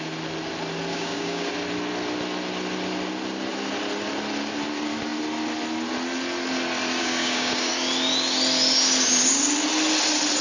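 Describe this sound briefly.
Case IH super stock diesel pulling tractor with a turbocharged engine under full load on a pull.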